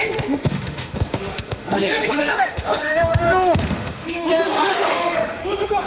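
Players shouting over a game of football on a concrete court, with sharp thuds of the ball being kicked and bouncing on the concrete throughout.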